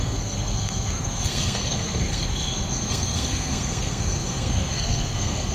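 Insects chirring steadily in a high-pitched drone, over a low, even background noise.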